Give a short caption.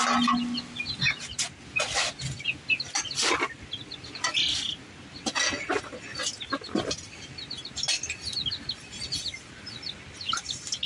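Chickens clucking now and then over scattered clinks and knocks of steel pots and bowls being handled.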